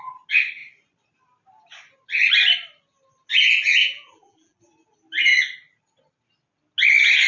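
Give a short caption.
Male cockatiel giving about fifteen short chirping calls in irregular bursts, some in quick pairs and triples.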